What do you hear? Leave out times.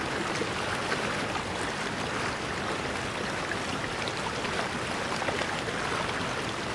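Waterfall pouring steadily: a dense, even rush of falling water with the odd brief splash standing out.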